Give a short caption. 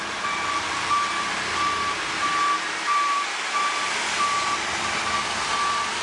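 Volvo tipper semi-trailer truck's diesel engine running as it manoeuvres.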